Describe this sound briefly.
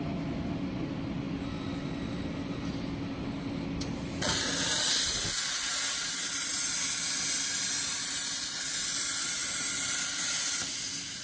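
CNC plasma cutting table torch working on 20 mm steel plate.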